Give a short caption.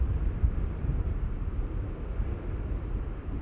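Strong wind, about 25 knots, buffeting the microphone: a heavy low rumble that rises and falls with the gusts, with surf washing underneath.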